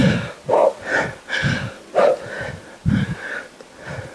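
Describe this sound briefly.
A woman breathing hard during repeated squats with an overhead reach.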